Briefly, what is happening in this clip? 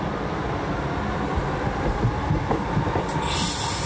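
Electric passenger train at a station platform.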